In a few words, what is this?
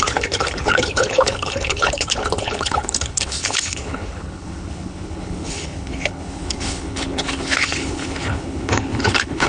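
pouring water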